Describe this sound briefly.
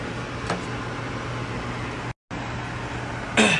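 A steady low mechanical hum of a fan-driven appliance in a kitchen.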